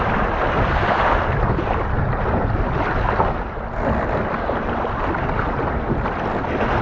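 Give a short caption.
Wind buffeting the microphone over a steady rush of water.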